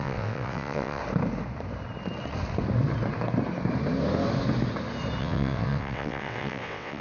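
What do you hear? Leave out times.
Aerial fireworks going off continuously, a dense run of overlapping bangs and crackling, with whistles gliding in pitch now and then.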